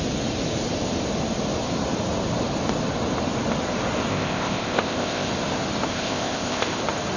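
Heavy Pacific surf during a ground swell: big waves breaking and foam washing up the sand, a steady rushing roar of water.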